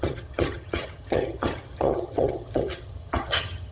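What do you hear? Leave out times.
Cleaver mincing soaked shiitake mushrooms on a cutting board.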